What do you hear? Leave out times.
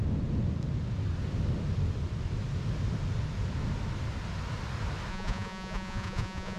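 Typhoon wind and heavy rain: a loud, steady rush of gusting wind through palm trees and driving rain.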